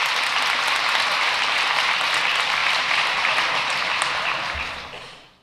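Audience applauding: dense, steady clapping that fades out quickly near the end.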